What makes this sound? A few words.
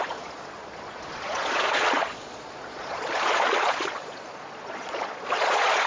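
waves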